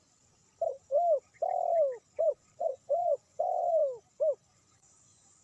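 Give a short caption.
Spotted dove cooing over and over, in short phrases of several low, rounded coos separated by brief pauses.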